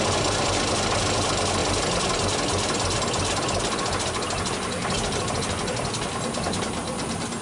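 Six-cylinder diesel tractor engine running steadily, with a rapid even ticking over the top of it; it eases off a little in loudness near the end.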